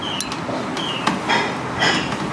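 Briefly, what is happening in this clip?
A metal spoon clinking and scraping against a ceramic bowl as fish soup is scooped.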